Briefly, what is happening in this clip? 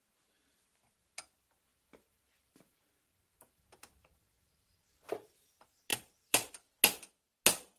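Hammer tapping on a steel pin punch to drive the old fuel pump plunger out of a part held in a bench vise.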